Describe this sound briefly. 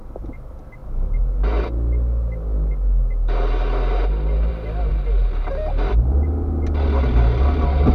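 Car engine and road noise heard inside the cabin: quieter while the car waits.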